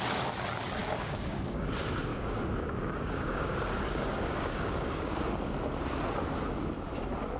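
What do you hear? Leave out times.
Steady rushing noise of an electric Tesla Model S's tyres on icy, packed snow, with no engine sound, and wind buffeting the microphone.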